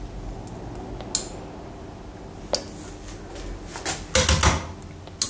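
Sharp switch-like clicks on a radio workbench: single clicks about a second and a half and nearly three seconds in, a quick run of three about four and a half seconds in, and one more near the end, over a faint steady hum.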